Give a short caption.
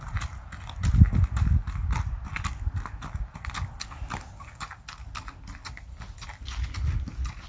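A horse walking on a gravel driveway, its hooves clopping and crunching in an uneven series of sharp strikes.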